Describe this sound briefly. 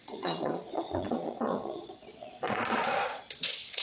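Eggs being cracked and emptied into a glass bowl and a food-processor bowl: a series of sharp knocks, cracks and clinks of eggshell against glass and plastic. Faint birds chirp in the background.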